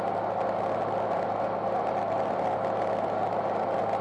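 Tractor engine running at a steady speed, a constant drone with a low hum underneath, as when pulling a drum mower across a meadow.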